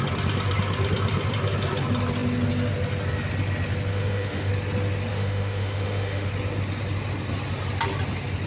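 Vibratory plate compactor running steadily as it is walked over soil to compact it: a small engine's hum with the plate's vibration. A single sharp knock about eight seconds in.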